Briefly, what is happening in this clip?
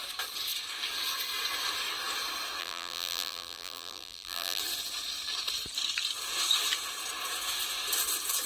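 Film soundtrack heard from a TV: steady heavy rain.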